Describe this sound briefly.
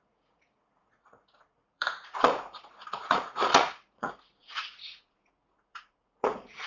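Corrugated cardboard boxes being handled: scraping, sliding and knocking of cardboard in several bursts with sharp knocks.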